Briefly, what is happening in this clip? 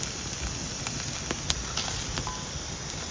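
Campfire burning: a steady faint hiss with a few sharp crackles scattered through.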